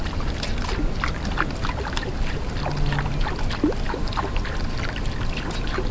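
Soft, irregular water trickling and small plinking splashes, with scattered light ticks.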